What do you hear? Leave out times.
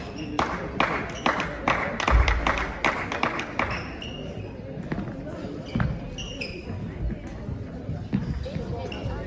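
Sports-hall badminton sounds: sharp racket-on-shuttlecock hits and shoe squeaks on the court floor.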